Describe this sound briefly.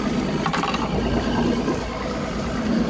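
A boat's outboard engine running at idle.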